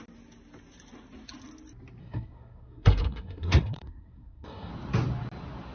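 Keys jingling by a metal locker, then a few heavy clunks and thuds of handling about two and a half to four and a half seconds in, followed by steady room hiss.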